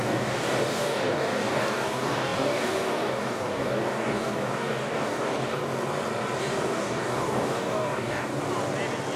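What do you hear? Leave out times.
Several dirt-track race cars running laps together, their engines making a loud, steady drone.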